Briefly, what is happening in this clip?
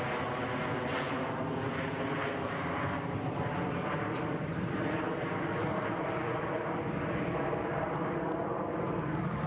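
Jet engines of a twin-jet airliner with tail-mounted engines, climbing out just after takeoff.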